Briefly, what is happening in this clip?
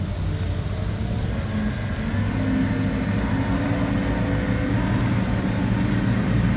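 Fiori D100 water truck's diesel engine running steadily as the truck drives, its note stepping up and down a few times, with the hiss of its water spray over it.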